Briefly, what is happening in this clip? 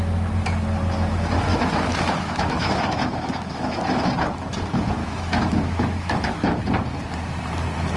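Heavy diesel engine of earthmoving machinery running steadily under load.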